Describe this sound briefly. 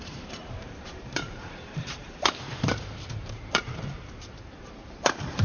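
Badminton rally.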